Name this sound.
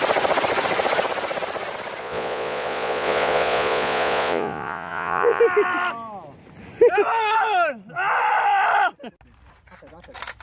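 machine gun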